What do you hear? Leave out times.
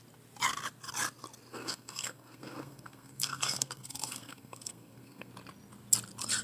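Soft blended ice, pressed into small chunks, being bitten and chewed: irregular runs of crisp, wet crunches.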